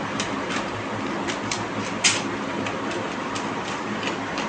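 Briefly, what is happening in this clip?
Steady room hum and hiss, with a few short clicks and scratches of a ruler and pen on paper.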